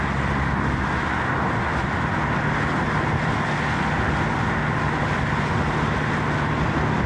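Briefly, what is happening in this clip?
Steady road noise inside a moving car on a wet road: tyre hiss and a low engine hum.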